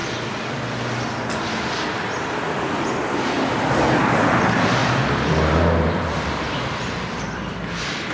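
A motor vehicle passing by in street traffic: its tyre and engine noise builds to a peak about halfway through, with a low engine hum, then fades away.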